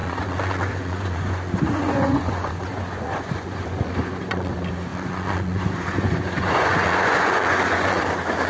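Wind rushing over a phone's microphone, with a louder gust about six and a half seconds in.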